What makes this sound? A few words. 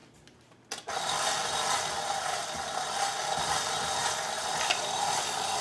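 stand mixer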